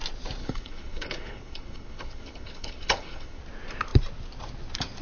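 Irregular small plastic clicks and taps of hands working a DDR3 memory stick into a motherboard slot inside a desktop PC case, where it is not going in easily. There is a duller knock about four seconds in.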